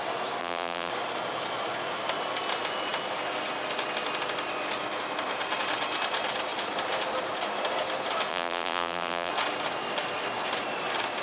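Inside a moving double-decker bus: the Cummins ISL8.9e six-cylinder diesel and Voith DIWA automatic gearbox running under way. Through it come a faint high whine and many quick interior rattles.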